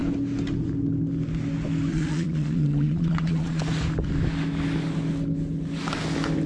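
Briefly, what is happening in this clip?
Steady electric hum of a MotorGuide Xi3 kayak trolling motor running, with gusts of wind rushing on the microphone and a few light handling clicks.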